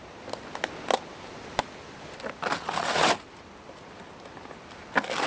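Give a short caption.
A DeWalt brushless cordless drill driving screws in short bursts, its motor pitch swinging up and down as the screw bites.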